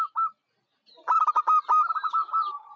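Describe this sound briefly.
Zebra dove (perkutut, Geopelia striata) singing.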